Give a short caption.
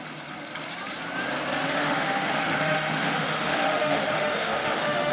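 Off-road vehicles' engines running in mud.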